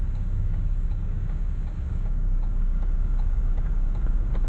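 Ford Transit van's engine idling at a standstill, heard inside the cab as a steady low rumble, with a faint regular ticking over it.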